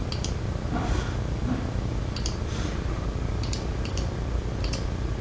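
A handful of light clicks from a computer mouse and keyboard, some in quick pairs, scattered over several seconds as a list is copied and pasted into a spreadsheet, over a steady low hum.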